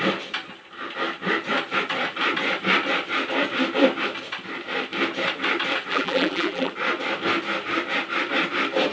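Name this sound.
hand saw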